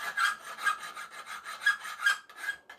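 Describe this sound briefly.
Hand file stroking back and forth across the edge of a cast aluminium end casing clamped in a vise, dressing and blending a freshly trimmed edge. The rhythmic rasping comes in runs of strokes with a slight ringing note and short pauses.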